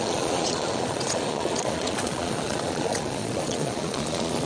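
Steady rush of wind and water, with faint light crinkles of a plastic bag as hands pick food out of it.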